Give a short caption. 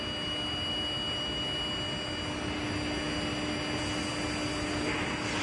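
Steady din of a long-bar induction hardening and tempering line running, with a constant low hum and a thin, steady high tone over machinery noise.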